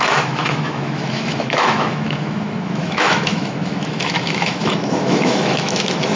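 Hands rummaging in a taped cardboard carton: cardboard rustling and scraping, with three sharp cracks about half a second, one and a half and three seconds in.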